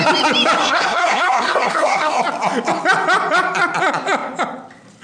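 Hearty laughter, a long run of quick rising-and-falling laughs that dies away near the end.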